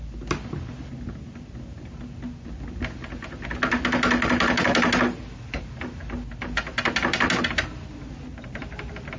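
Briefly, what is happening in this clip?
Two bursts of rapid clicking and rattling, the first with a low steady buzz under it, from tapping and prodding components on a CRT television's circuit board while hunting for a bad contact.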